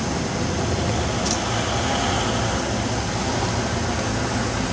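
Steady, even noise of city street traffic: buses and cars passing on a wide avenue.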